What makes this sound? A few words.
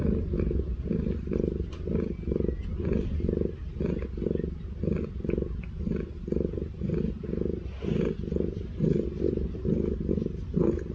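cat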